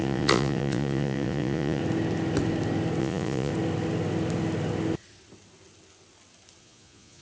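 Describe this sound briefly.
A steel spoon clinks against a steel bowl while paddu batter is mixed, with a few separate knocks.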